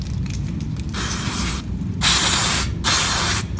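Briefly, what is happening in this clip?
Aerosol carburetor cleaner sprayed through its extension straw onto a plastic carburetor float in about eight short hissing bursts, the last few very quick and brief.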